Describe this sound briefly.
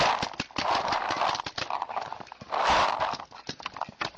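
Rapid, irregular cracks and knocks of paintball markers firing and paintballs striking wooden cover, mixed with several louder bursts of rushing noise.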